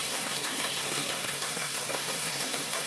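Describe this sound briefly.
Hightex 7373BP automatic spiral sewing machine running steadily, its needle stitching a spiral through a thick stack of cloth discs to make a buffing wheel: a fast, even mechanical chatter over a steady hiss.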